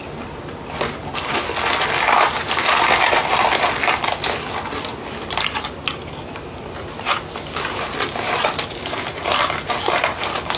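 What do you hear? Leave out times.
Close chewing and crunching of dry Lucky Charms cereal and its hard marshmallows, eaten by hand from the box without milk.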